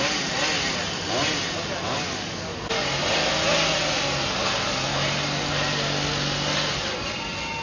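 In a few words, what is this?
chainsaw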